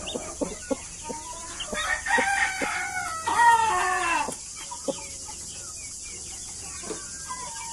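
Hen clucking in short, evenly repeated low notes, with a rooster crowing once, loud and drawn out, from about two to four and a half seconds in.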